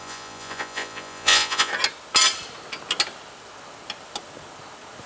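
Small metal parts clicking and knocking as a bracket and side plate are handled and fitted against a snowmobile's chassis: a quick run of clicks about one and a half seconds in, then one louder knock, with a few faint ticks after.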